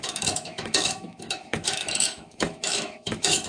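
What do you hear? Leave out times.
Socket ratchet clicking in quick runs as a lock nut is tightened onto a hex bolt.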